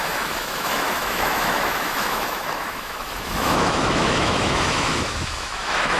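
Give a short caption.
Skis sliding and scraping over hard-packed snow during a downhill run, with wind rushing over the GoPro's microphone.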